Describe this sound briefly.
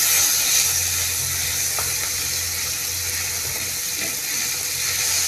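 Silkworm pupae frying with onion and green chilli on a flat pan, a steady sizzle.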